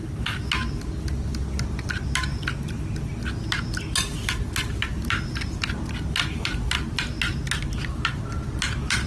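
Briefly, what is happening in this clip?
Irregular sharp clicks and clinks of kitchen utensils and dishes being handled during cooking, over a steady low background rumble.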